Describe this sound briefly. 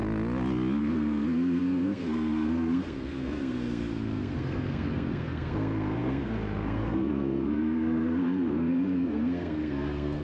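Motocross bikes racing, their engines revving up and down over and over as they accelerate and shift on the track.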